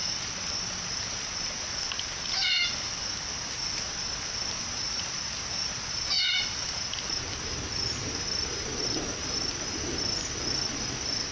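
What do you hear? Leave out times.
Steady high buzzing of an insect chorus, broken by five loud, short animal calls.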